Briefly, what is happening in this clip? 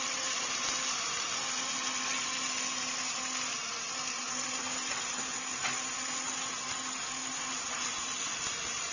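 Several welding arcs of an automatic multi-torch welding machine burning at once: a steady, high-pitched hiss and whine with scattered faint crackles.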